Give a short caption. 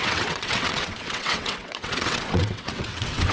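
Crumpled brown kraft packing paper crinkling and rustling steadily as it is pulled out of a cardboard shipping box.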